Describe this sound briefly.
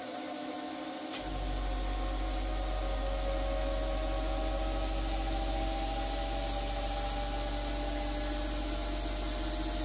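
CNC metal lathe spindle spinning up and turning an aluminium part in its chuck: a machine whine that climbs slowly in pitch throughout.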